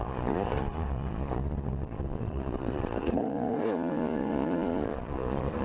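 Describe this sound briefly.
Motocross bike engine under load, revving up and down again and again as the rider opens and closes the throttle and shifts along a dirt track, heard close up from the rider's seat.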